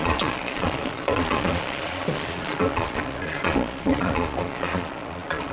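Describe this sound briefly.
Wooden spatula stirring chicken and cream in a nonstick frying pan over a sizzling gravy, with irregular scrapes and taps against the pan.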